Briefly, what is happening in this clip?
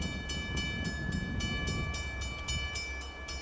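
Diesel locomotives of a Norfolk Southern coal train approaching slowly.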